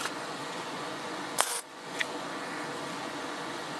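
Wire-feed (MIG) welder arc crackling steadily while tack welding a steel bolt onto a swingarm bearing. The arc breaks off briefly a little under two seconds in, then strikes again.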